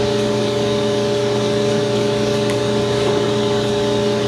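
A steady electrical hum made of several even tones, with no change in pitch or level.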